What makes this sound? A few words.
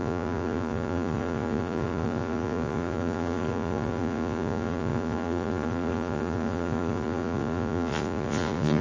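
hum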